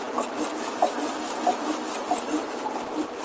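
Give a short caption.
Print shop machinery running steadily, with a fast, even rhythm of ticks.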